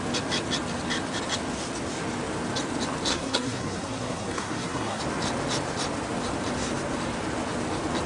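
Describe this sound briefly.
Steel-nibbed Onoto fountain pen scratching on paper in short, quick strokes as ink lines are drawn, the strokes coming in clusters with pauses between, over a steady low room hum.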